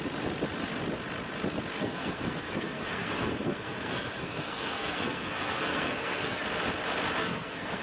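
Small two-stroke racing kart engines running as junior karts lap the circuit, a steady rough buzz.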